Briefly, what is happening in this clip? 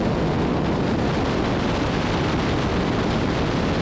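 Helicopter in flight: a steady low rumble from the aircraft, overlaid by heavy wind buffeting on the microphone.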